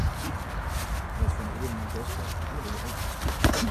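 Feet shuffling on leaf-covered ground, with a few soft thumps over a steady hiss.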